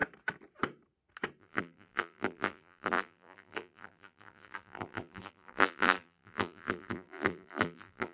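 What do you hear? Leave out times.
Rubber balloon squeaking under fingers as it is rubbed and squeezed.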